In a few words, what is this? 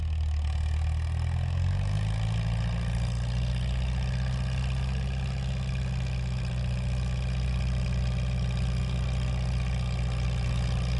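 tractor engine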